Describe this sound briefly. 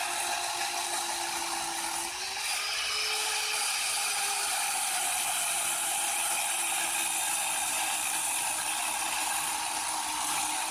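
Worx WG305.1 14-inch electric chainsaw running and cutting through a thick branch, a steady motor whine with chain noise.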